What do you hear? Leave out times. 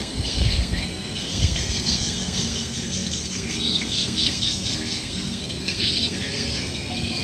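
An outdoor chorus of rapid, high chirps and trills from birds and insects.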